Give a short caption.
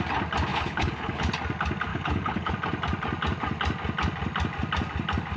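Kubota RD65 single-cylinder diesel engine of a two-wheel hand tractor running steadily under way, with a quick, even beat of firing strokes.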